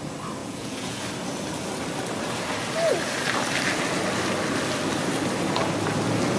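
Steady background rumble and hiss that slowly grows louder, with a low steady hum coming in near the end. One short call, sliding down in pitch, comes about three seconds in.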